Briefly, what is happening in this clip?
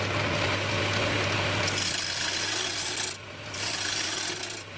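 Wood lathe running with a steady motor hum while a hand-held turning tool cuts the spinning bird cherry bowl blank: a continuous scraping hiss of wood being shaved.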